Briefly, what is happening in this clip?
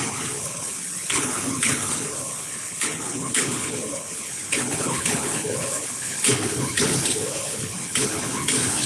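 Mask-making machinery running.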